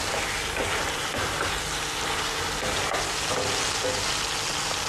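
Chopped wild mushrooms frying faintly in lard in a pan, with a few light clicks about a second and a half and three seconds in.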